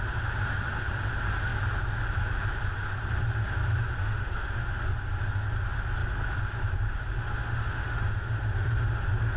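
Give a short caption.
Car driving at road speed: steady engine and tyre noise with wind buffeting the microphone.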